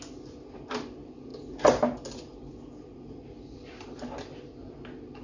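A few light knocks and clunks as the VR6 engine's valve cover is worked loose and lifted off the cylinder head, the loudest a single clunk about one and a half seconds in, over a steady low background hum.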